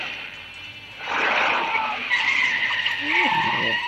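Car tyres skidding on a film soundtrack: a rush of noise about a second in, then a long, steady high-pitched tyre squeal.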